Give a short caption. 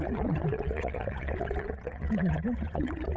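Muffled, continuous rushing and gurgling of stream water heard from under the surface, with a low rumble and short bubbly warbles.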